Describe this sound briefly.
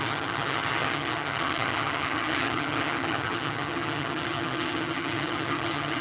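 Diesel engine of a trailer-mounted Caterpillar log loader running steadily while it handles logs.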